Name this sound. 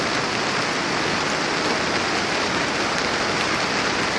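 rain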